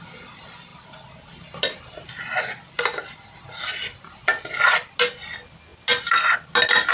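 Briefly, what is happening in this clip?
A metal spoon scraping and clinking against a metal pot in many short, irregular strokes as thick sauce is scraped out.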